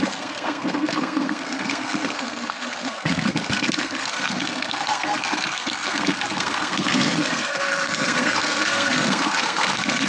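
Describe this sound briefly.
Sur Ron X electric dirt bike ridden over a rough trail: a steady electric motor whine with constant rattles and knocks from the bike bouncing over the ground.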